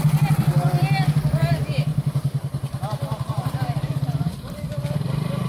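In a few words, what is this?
motorcycle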